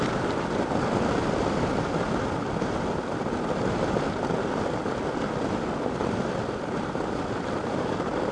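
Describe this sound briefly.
Steady rush of wind and road noise from a Honda NC700X motorcycle cruising along at road speed, an even roar with no distinct engine note standing out.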